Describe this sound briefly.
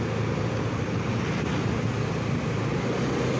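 Motorcycle engine running steadily while riding at low speed in traffic, heard from on the bike, with road and traffic noise around it.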